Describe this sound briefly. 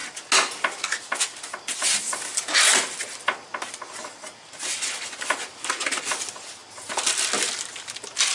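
Cardboard box being torn open and unpacked: irregular tearing and rustling of cardboard and plastic packaging.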